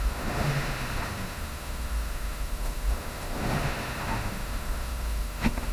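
A Mazda Protégé's 1.8-litre four-cylinder engine idling and being blipped twice, the revs rising and falling back to idle each time. A couple of short clicks come near the end.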